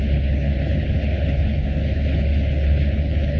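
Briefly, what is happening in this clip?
A car being driven at a steady pace: an even low rumble of engine and tyres on the road, with a steady hiss over it.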